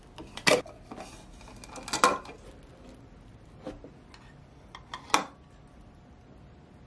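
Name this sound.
cutlery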